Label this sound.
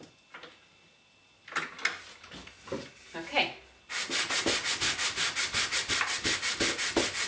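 sandpaper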